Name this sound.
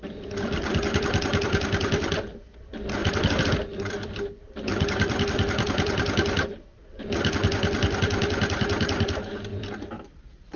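sewing machine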